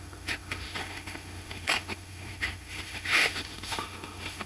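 Stiff cardboard pop-up trading card being unfolded and handled: a few light clicks and rustles, with one sharp snap about two seconds in and a short rustle a little later.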